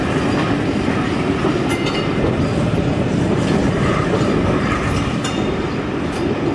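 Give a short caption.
LMS Black Five steam locomotive 44871 and its coaches rolling slowly into a station, wheels clicking over the rail joints.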